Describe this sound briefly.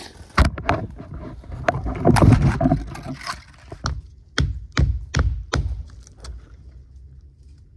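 Knife blade chopping into the bark of a small tree: a string of sharp knocks, often two in quick succession.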